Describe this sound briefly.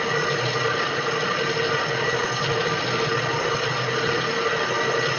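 Commercial dough mixer running steadily as it kneads a large batch of dough in its metal trough: an even motor hum with a few steady tones over a noisy mechanical bed.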